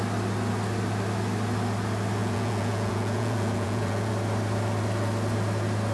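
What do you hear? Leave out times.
A steady low hum with faint higher overtones and a light hiss.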